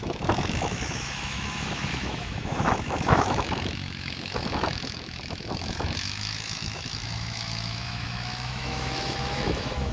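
The Yanmar diesel engine of a Thwaites Mach 201 articulated dumper running steadily under load as the machine drives across rough ground. A faint whine rises slightly in pitch after the middle, and wind buffets the microphone in gusts.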